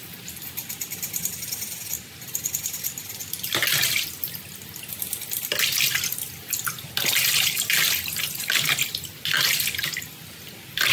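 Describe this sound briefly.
Water splashing and sloshing in a plastic basin as raw pig offal is scrubbed and rinsed by hand, in irregular bursts.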